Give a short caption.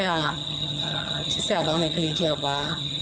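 A woman talking in Burmese over a steady high-pitched chirring of crickets.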